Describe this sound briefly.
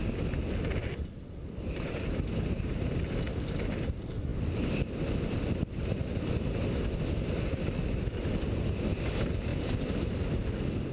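Wind buffeting a helmet-mounted GoPro's microphone during a fast downhill mountain bike run, mixed with the tyres rumbling over the dirt and gravel trail and the bike rattling over bumps.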